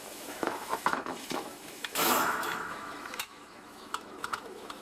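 Small clicks and clinks of hand tools working on a pipe fitting, with a short scraping rush about two seconds in.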